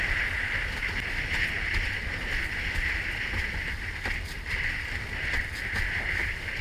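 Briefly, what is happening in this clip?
Windsurf board sailing across choppy water: a steady rush of water and spray, with wind rumbling on the camera's microphone and irregular low thumps as the board hits the chop.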